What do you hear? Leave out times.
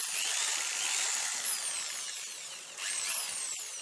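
Electric hand drill run by its trigger as a test after being opened up and repaired.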